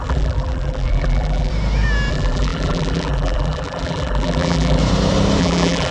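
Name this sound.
motorcycle engine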